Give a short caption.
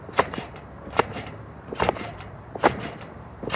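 A child bouncing on a trampoline.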